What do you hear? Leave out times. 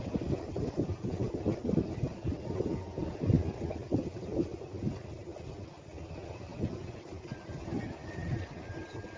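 Wind buffeting the microphone of a handheld phone camera: an uneven, gusting low rumble that swells and fades throughout.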